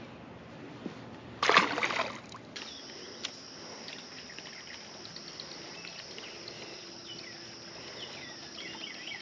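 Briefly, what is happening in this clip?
Outdoor pond-side ambience.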